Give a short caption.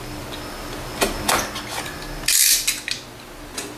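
Cardboard keyboard box being handled and opened: scattered knocks, taps and scrapes of cardboard and packaging, some sharp and crisp.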